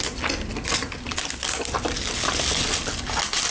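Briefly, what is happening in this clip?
Close-up wet eating sounds: sticky chewing and slurping of melted corn cheese and spicy stir-fried noodles, full of quick moist smacks and clicks, with a few louder slurps.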